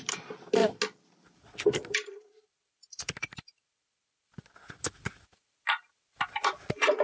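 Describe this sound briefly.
Scattered clicks and light metallic knocks of hand tools and fittings being handled on a brass faucet body and its copper supply pipes.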